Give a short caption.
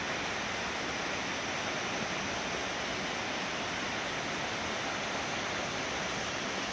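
Waterfall running: a steady, even rush of water cascading down a bare rock face.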